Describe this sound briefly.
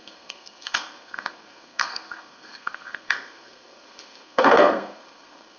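Small plastic cosmetic pigment jar being handled and twisted open: a series of light plastic clicks and scrapes.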